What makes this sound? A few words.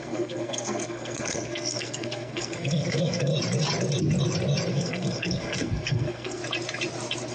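cat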